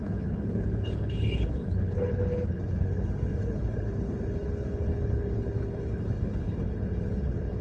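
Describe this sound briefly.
Steady engine and tyre drone heard from inside an off-road vehicle driving on an unpaved gravel road.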